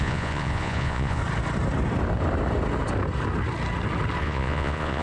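Loud wind buffeting the microphone on a moving motorbike, with the motorbike's engine and road noise beneath it.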